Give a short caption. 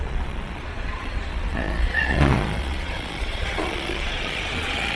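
Street background: a steady low traffic rumble.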